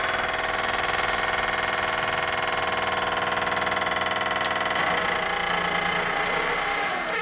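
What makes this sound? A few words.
vehicle engine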